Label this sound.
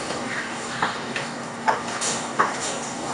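hand mixing meat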